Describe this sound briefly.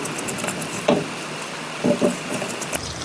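Silicone spatula stirring and folding thick cornflour halwa, with ghee stirred in, in a nonstick pan: faint soft wet pats and small ticks.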